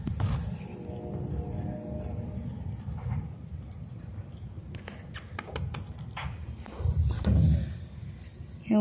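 Mostly quiet, with a faint low hum and a scattered run of small sharp clicks in the second half. A brief, loud voice sound rises right at the end.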